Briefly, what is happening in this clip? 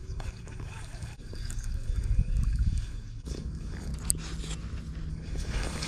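Fishing reel being cranked during a lure retrieve, with scattered clicks and knocks from handling the rod and reel over a low rumble.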